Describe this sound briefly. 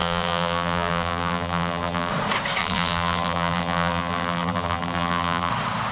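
Street traffic at a busy roundabout: a steady wash of noise from passing cars, SUVs, scooters and motorbikes.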